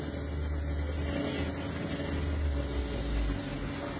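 Pressure washer running: a steady motor hum under the hiss of the water jet spraying the metal rear doors of a box truck. A low rumble underneath fades about three and a half seconds in.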